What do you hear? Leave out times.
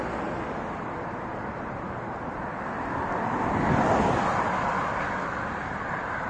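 Road traffic on a multi-lane street: a steady wash of car noise.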